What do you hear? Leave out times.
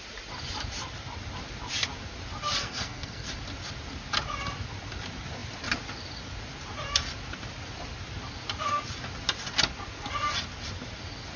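Chickens clucking.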